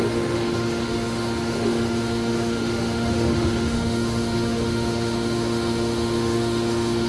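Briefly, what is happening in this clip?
Electric motors driving a scrap metal baler's hydraulic pumps, running with a steady hum and a constant whine.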